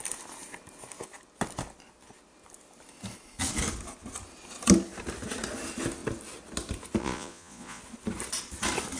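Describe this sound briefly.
Shrink-wrapped cardboard trading-card boxes being handled and set down in stacks: scattered knocks and plastic crinkling.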